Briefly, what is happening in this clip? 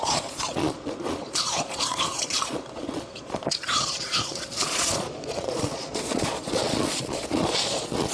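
Close-miked biting and chewing of powdery freezer frost, crunching and crackling, with a gloved hand scooping through the frost. Several sharp crisp cracks stand out among the crunching.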